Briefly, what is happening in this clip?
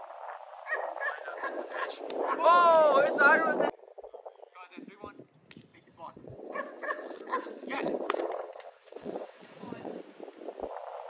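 Voices of players calling out during an outdoor wiffle ball game, mixed with a dog whining and yipping at times.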